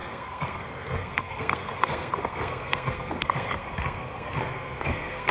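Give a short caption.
Microphone handling noise: scattered irregular clicks and rustling over a steady hiss, as the phone or its earphone mic shifts and rubs while held.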